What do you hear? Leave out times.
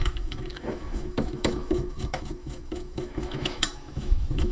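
Small irregular clicks and scrapes as a threaded adjustment bolt is turned by hand through a plastic doorbell-mount bracket.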